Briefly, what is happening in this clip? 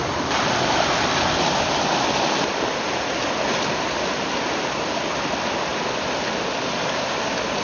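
Stream water rushing steadily, a constant even roar of flowing water.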